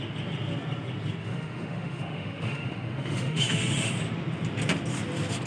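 Steady low outdoor background rumble, like distant traffic, with a brief faint high sound a little after halfway and a click near the end.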